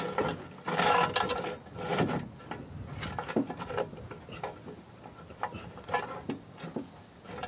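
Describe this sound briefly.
Irregular metal clunks, knocks and rubbing scrapes as a car's exhaust pipe is handled and pushed onto its rubber rear hangers, in scattered groups with short pauses between.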